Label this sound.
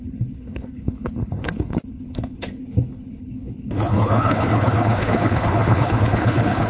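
sewing machine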